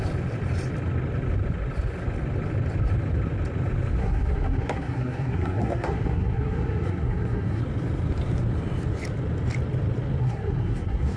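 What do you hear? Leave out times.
Tractor engine idling steadily.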